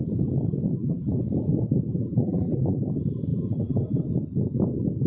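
Steady low rumbling background noise, like wind on the microphone, with a few faint scratches of a marker writing on a whiteboard.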